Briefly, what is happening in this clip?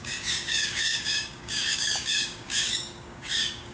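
A flock of monk and nanday parakeets squawking nonstop.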